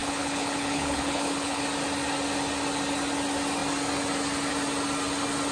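Reverse-osmosis water purification unit running, its pump giving a steady whirring hum with one constant tone over an even hiss.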